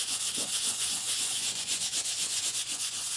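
Small hand brush scrubbing rapidly back and forth over the greasy metal base of an old machine, wet with mineral spirits: an even run of quick, scratchy strokes.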